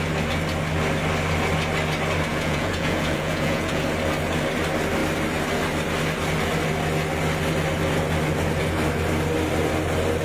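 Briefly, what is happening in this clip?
Tractor-driven groundnut shelling machine (decorticator) at work: the tractor engine and the shelling drum run together as one loud, steady mechanical drone with a dense noisy clatter over it. It holds unchanged throughout.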